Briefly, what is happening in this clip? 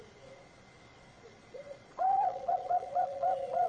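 Zebra dove (perkutut) cooing.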